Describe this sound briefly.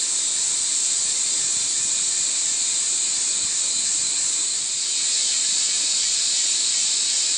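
Chorus of insects buzzing steadily at a high pitch, its tone shifting abruptly a few times.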